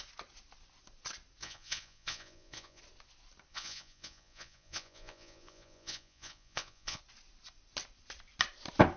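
A tarot deck being shuffled by hand: many quick, irregular card flicks and slaps, with one louder thump about eight and a half seconds in.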